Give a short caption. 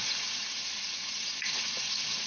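Food frying in oil in a pan, a steady sizzle, with a few light clicks.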